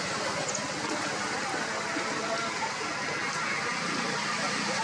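Steady outdoor background noise, with one sharp click about a second in and a few faint high ticks.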